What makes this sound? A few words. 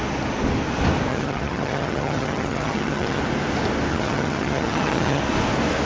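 rapids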